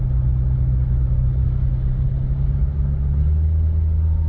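Loud, steady exhaust drone of a 1988 Jeep Cherokee XJ engine while driving, heard from inside the cab; a deeper note swells about three and a half seconds in. The exhaust manifolds are cracked, which makes it loud.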